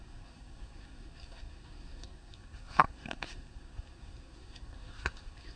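Boxer puppy splashing and snapping at the water in a plastic kiddie pool: scattered splashes and sharp knocks, the loudest about three seconds in and another about five seconds in.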